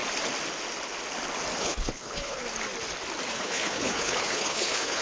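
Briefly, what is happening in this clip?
Fast, shallow river current rushing and splashing over rocks, a steady wash of water noise. A few dull thumps cut through it.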